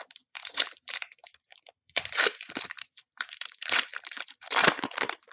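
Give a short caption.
A plastic trading-card pack wrapper being torn open and crinkled by hand.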